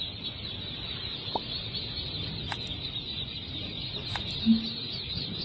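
A dense chorus of hundreds of ducklings peeping all at once, a steady high-pitched mass of overlapping cheeps with no single call standing out.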